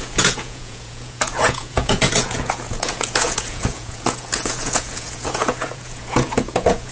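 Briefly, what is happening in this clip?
Clear plastic shrink wrap crinkling and crackling as it is pulled off and handled, with cardboard boxes being shifted and tapped. The sound is a run of irregular sharp crackles.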